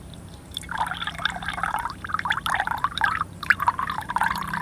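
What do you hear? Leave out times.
A stream of liquid splashing into a glass mug as it fills.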